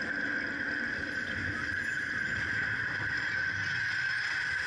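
Test Track ride vehicle running along its track: a steady, even rushing and whirring noise with no change in pace.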